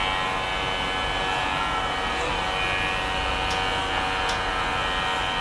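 Electric pet hair clipper running with a steady hum as it shaves the fur on a cat's neck.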